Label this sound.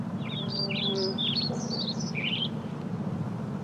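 bird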